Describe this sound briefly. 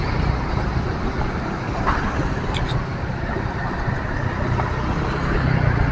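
Street ambience: light traffic passing, including a motorcycle, over a steady low rumble.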